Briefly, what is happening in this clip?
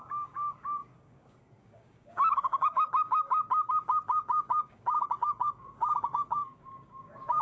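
Zebra dove (perkutut) cooing.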